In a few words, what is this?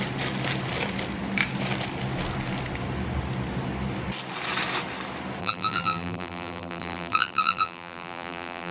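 squeaky toy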